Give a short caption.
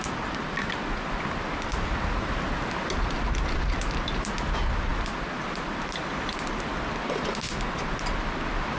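Campfire crackling.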